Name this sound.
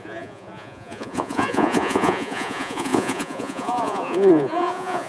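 paintball marker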